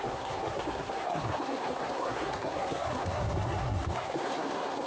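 Small hillside stream running steadily in a narrow grassy channel, close by, where hands are scooping water to drink. A brief low rumble comes about three and a half seconds in.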